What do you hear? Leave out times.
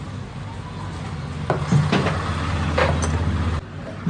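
Small metal valve parts clinking and knocking as they are handled and set down on a workbench.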